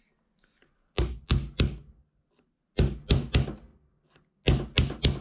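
Hammer striking a nail set, tapping the centre pin of a corroded aluminium hinge rivet down into the hatch lid: nine sharp taps in three quick groups of three.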